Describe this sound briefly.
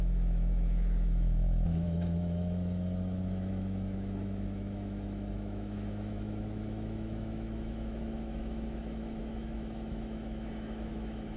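2020 Porsche 718 Spyder's 4.0-litre flat-six running loud through its sports exhaust while driving.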